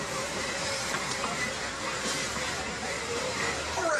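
Steady running noise of a moving open-sided safari ride truck: engine and road rumble under a constant hiss.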